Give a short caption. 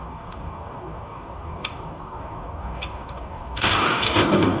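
Tape measure being handled on a truck's metal roof.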